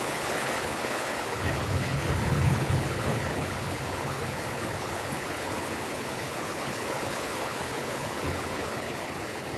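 Heavy rain pouring down in a dense, steady hiss. A low rumble swells and fades between about one and a half and three seconds in.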